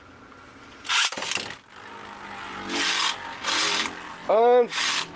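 A Beyblade Burst top is ripped from its launcher into a plastic stadium, a sharp whir and clack about a second in. It then spins across the plastic bay floor with a scraping hiss that swells and fades in repeated sweeps as it travels around the bowl.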